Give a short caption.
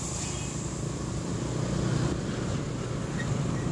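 Road traffic heard while riding along a highway: engine rumble, tyre and wind noise.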